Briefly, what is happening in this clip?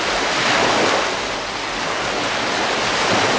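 Calm sea washing gently over a shore.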